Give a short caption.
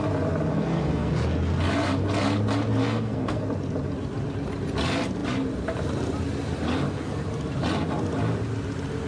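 Lowered kaido-racer sedan's engine revving repeatedly through a straight-piped exhaust, the pitch rising and falling with each blip of the throttle, with a number of short sharp cracks between revs.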